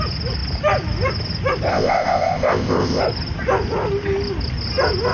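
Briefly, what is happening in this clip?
A steady chorus of crickets and other insects.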